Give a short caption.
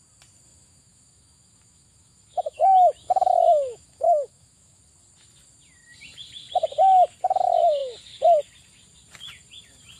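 Spotted dove cooing: a phrase of three or four low coos.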